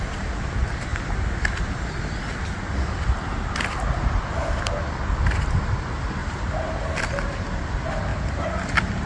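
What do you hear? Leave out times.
Outdoor background noise in an open car park.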